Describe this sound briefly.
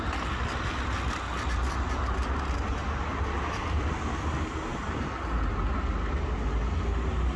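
Road traffic going by on a city street, with a steady low wind rumble on a moving microphone.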